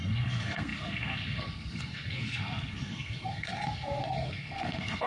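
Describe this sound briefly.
Chickens clucking in short runs of calls.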